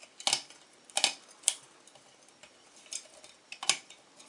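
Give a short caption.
About a dozen sharp, irregularly spaced metallic clinks and clicks as the loose metal base of an old ceiling light fixture and its wires are handled and plastic wire nuts are twisted off.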